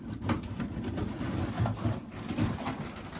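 Clear plastic bags crinkling and rustling as bagged storybooks are picked up and handled, a string of short crackles.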